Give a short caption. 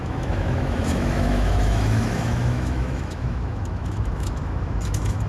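City street traffic.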